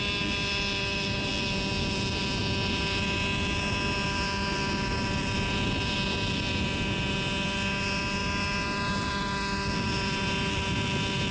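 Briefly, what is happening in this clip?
JR Ergo radio-controlled helicopter's small gasoline engine, fitted with a BH Hanson exhaust, running at a steady speed with its rotors turning, in a ground run before lift-off. The pitch holds steady throughout.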